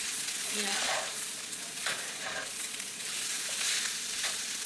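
Potato masala filling sizzling as it fries in a stainless steel pan while a metal spatula stirs and scrapes through it. A single sharp clink of the spatula against the pan comes about two seconds in.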